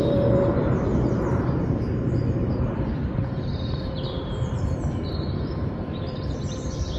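Low rumble of an aircraft passing overhead, slowly fading as it moves away, with small birds chirping repeatedly over it.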